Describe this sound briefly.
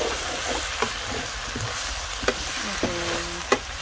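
Chunks of buff meat sizzling in hot oil in a metal kadai, stirred with a metal spoon that scrapes and clinks against the pan several times.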